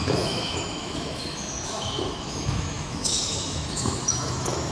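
Futsal play on an indoor court: shoes squeaking on the floor in short high chirps, with several sharp knocks of the ball being kicked, the loudest a little past the middle.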